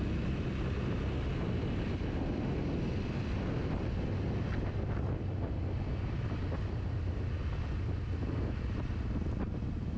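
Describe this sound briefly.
Wind rushing over the camera microphone on a motorcycle riding along at road speed, a steady loud rush with the motorcycle's engine running underneath.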